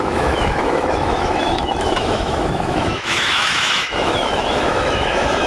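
Skateboard wheels rolling over rough asphalt: a steady, loud rolling rumble that thins into a higher hiss for about a second a little past two and a half seconds in, then returns.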